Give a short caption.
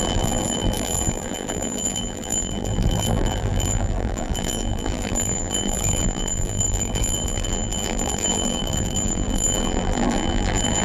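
Enduro mountain bike descending a loose, rocky dirt singletrack: tyres rolling and crunching over dirt and stones, with wind rumbling on the microphone.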